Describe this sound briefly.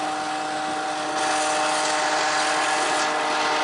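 Homemade disc-type branch chipper running with a steady machine hum.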